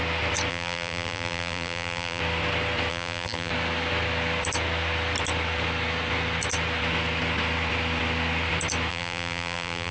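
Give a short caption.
Irregular single clicks of a computer keyboard and mouse, about twenty, some in quick pairs, over a faint steady electrical hum.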